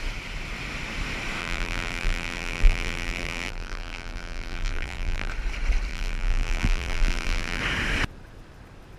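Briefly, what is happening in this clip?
Water rushing past a surfboard riding a wave, with wind buffeting the microphone in a heavy low rumble.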